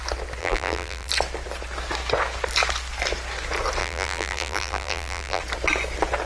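Close-miked eating: slurping up spicy instant noodles and biting and chewing a sausage, with many short wet clicks and smacks.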